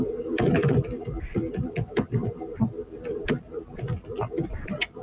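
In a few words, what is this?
computer keyboard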